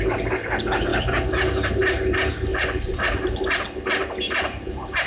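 Natal spurfowls calling: a rapid run of harsh, grating calls, several a second.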